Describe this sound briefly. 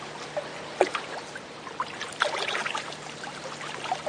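Rushing water.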